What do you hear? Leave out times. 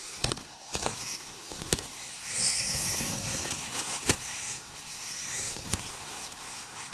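Onboard sound of an Xray XB2 2WD electric RC buggy with a 13.5-turn stock brushless motor driving hard: the motor and gears whine, rising and falling in pitch as it speeds up and slows, with frequent sharp knocks from bumps and landings.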